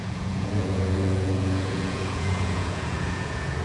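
A motor vehicle engine running steadily: a low hum with a few faint tones above it, strongest from about a second in.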